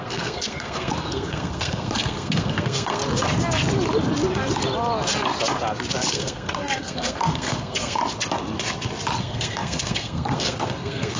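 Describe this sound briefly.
Small rubber handball in a fast rally, smacking against a concrete wall and bouncing on the pavement in quick, irregular sharp hits, with sneakers scuffing on the court between them.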